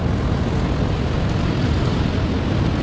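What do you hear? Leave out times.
Steady roar of sea surf breaking on rocks, with wind on the microphone.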